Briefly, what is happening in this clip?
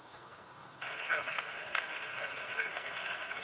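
Steady high-pitched insect chorus, the continuous trill of crickets or cicadas in the trackside vegetation.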